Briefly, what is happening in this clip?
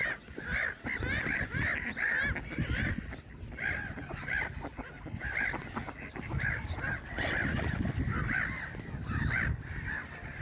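A flock of gulls calling, many short calls overlapping in quick succession, over a low, uneven rumble.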